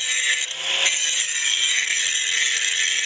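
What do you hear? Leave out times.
Makita 4½-inch angle grinder with a general-purpose grinding disc grinding heavy rust off the steel of a 1968 Case 580CK backhoe bucket. The grinding hiss is continuous over the motor's steady whine, and the pitch dips a little several times as the disc is pressed harder into the steel.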